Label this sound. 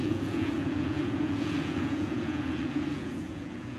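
motocross bikes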